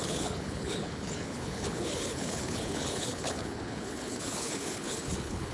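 Radio-controlled rock crawler's brushed electric motor and drivetrain whining at low, varying throttle as the truck climbs over rock, with a single sharp click a little past halfway.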